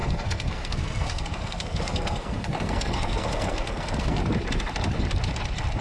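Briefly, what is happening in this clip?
Mountain bike rolling over a rough dirt trail: a steady low tyre rumble with a dense clatter of small knocks and rattles from the bike, swelling and easing as the ground changes.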